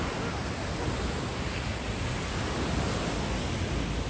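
Surf breaking and washing up a sandy beach, a steady rushing hiss, with wind buffeting the microphone.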